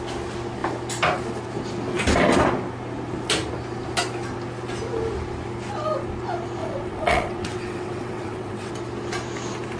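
Puppies scuffling and playing on towels and bath mats, with scattered clicks and knocks and a few faint puppy whimpers a little past the middle, over a steady low hum.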